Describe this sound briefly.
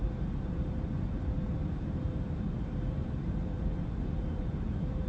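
Airliner cabin noise in flight: a steady, deep rush of engine and airflow noise with a faint even hum riding on it.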